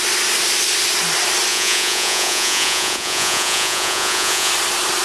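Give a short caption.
Spray polyurethane foam gun hissing steadily as compressed air blows the two-component isocyanate and polyol mix onto the floor.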